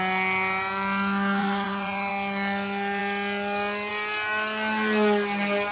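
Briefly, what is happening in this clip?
Radio-controlled aerobatic model airplane's engine running, its pitch wavering up and down as the throttle is worked to hold the plane in a nose-up hover.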